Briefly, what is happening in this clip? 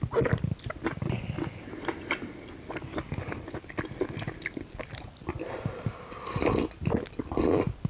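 Close-miked mouth sounds of a person drinking ramen soup from a large glass: sips, gulps and swallows in irregular bursts, with sharp little clicks in between.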